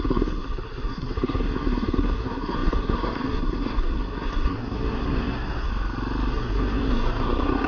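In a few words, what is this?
motorcycle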